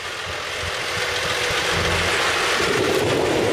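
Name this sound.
tractor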